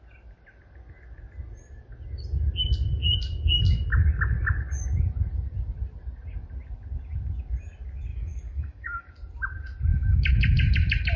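A nightingale singing in phrases broken by pauses: clear held whistles, short dropping notes and a fast rattling run of repeated notes about two-thirds of the way in. Under it is a low, gusting wind rumble on the microphone, and a dull thump comes near the end.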